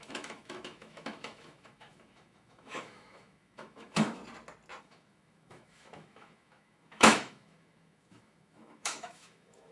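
Hard plastic clicks and knocks from the front of a Xerox WorkCentre colour copier as its orange locking lever is turned, then the front cover is swung shut, giving the loudest thud about seven seconds in and another knock about two seconds later.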